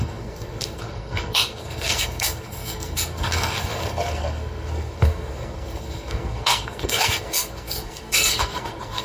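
A glass jar clinking and knocking against a serving plate as sauced seafood is shaken out of it: irregular clinks and short scrapes.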